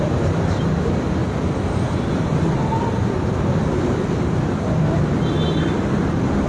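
A steady rushing noise, with faint voices murmuring in the second half.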